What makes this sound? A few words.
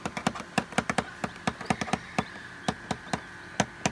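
tapping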